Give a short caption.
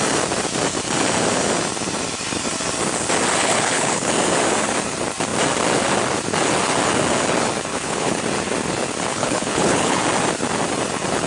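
Large Tesla coil discharging continuously: a loud, harsh crackling buzz of high-voltage arcs streaming from the coil's top to a sprayed jet of lithium chloride solution.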